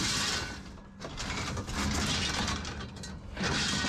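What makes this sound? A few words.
metal poles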